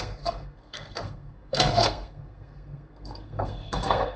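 Metal slotted spoon scraping and clinking against a metal karahi as chicken pieces are stirred through korma masala: irregular strokes, the longest and loudest about two seconds in.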